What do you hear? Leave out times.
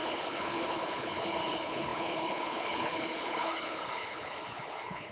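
A train passing close by.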